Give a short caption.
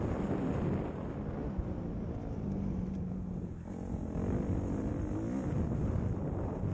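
Motocross bike engine heard on board, revving up and falling back over and over as the throttle is opened and closed through the gears.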